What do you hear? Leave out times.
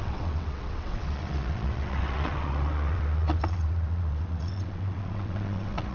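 Road traffic passing a road bike on a main road: several motor vehicles swell up and fade away, some with a low engine drone, over a steady rumble of wind on the bike-mounted microphone.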